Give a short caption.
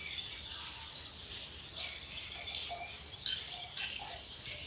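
Crickets singing: a faint, steady, high-pitched trill that runs on without a break, with a few faint scattered ticks.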